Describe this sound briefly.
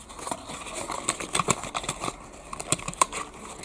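Small cardboard window box and its plastic insert handled and opened by hand.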